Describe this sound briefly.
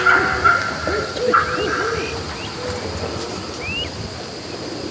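Osceola wild turkey gobbling in a rapid rattling run of calls.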